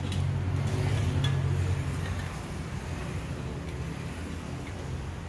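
Low, steady rumble like passing road traffic, louder for the first two seconds, with one sharp metallic clink near the end.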